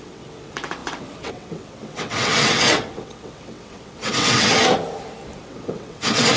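Chisel paring shavings off the wooden transom of a clinker dinghy, to trim it so the plank sits tight: three scraping strokes about two seconds apart, each about half a second long, after a few light clicks about half a second in.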